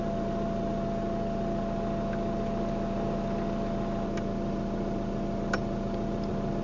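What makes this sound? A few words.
car engine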